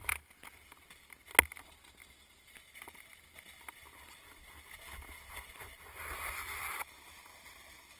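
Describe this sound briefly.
Snowboard riding over bumpy packed snow: irregular knocks, clicks and low thumps as the board and the worn camera jolt, with the scrape of the board on the snow.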